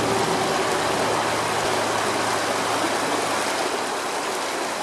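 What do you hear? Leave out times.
Shallow rocky stream running steadily, a continuous even rush of water over and between stones.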